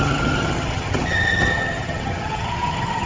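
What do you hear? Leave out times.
Motorcycle engine, likely a Kawasaki Ninja 250's parallel twin, running at low revs inside an underground car park, with a series of short, high squeals that glide up and down in pitch.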